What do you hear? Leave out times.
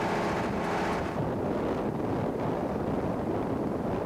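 A moving road vehicle heard from inside: its engine drones under steady wind and road noise.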